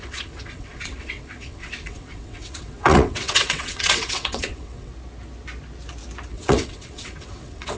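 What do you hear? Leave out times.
A plastic cake-decorating bag crinkles as it is squeezed to pipe cream into small containers. A few sharp knocks come from the containers being set down on the countertop.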